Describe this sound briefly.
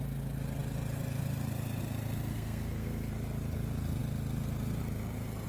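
Toro SnowMaster 824 QXE snowblower engine running steadily while the machine stands still.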